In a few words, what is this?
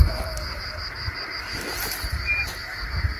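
cricket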